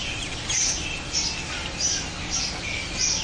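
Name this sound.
outdoor ambience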